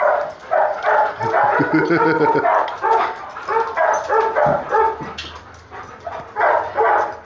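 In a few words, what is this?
dog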